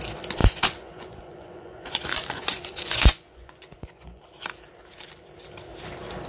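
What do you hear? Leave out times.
Card-and-plastic blister packaging of a nano SIM adapter set being handled and torn open: irregular crinkling and sharp crackling snaps.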